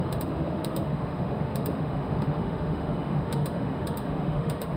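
Computer mouse clicking: about six short clicks at uneven intervals, each a quick double tick of button press and release, over a steady low room hum.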